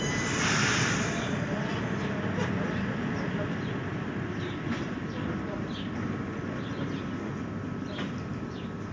Trains passing by, voice announcements.
Tech Note : Ambeo Smart Headset binaural → iPhone, listen with headphones.